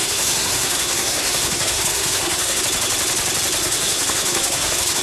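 RPK light machine gun (7.62×39 mm) firing one long continuous full-auto burst from a drum magazine, about eleven shots a second. The barrel is hot and smoking after some 600 rounds of sustained fire, and the rate of fire has begun to vary.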